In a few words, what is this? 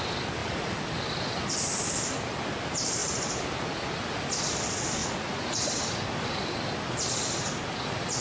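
animal call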